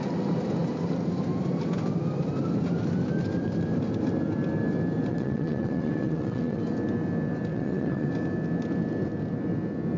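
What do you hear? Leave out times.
Airbus A320's jet engines spooling up to takeoff thrust, heard from inside the cabin.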